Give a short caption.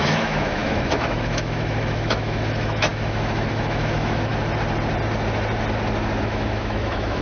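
1972 Oldsmobile Cutlass Supreme V8 engine heard from the driver's seat.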